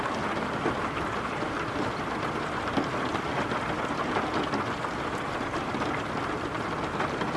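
Steady rain falling, an even hiss with a light patter of drops.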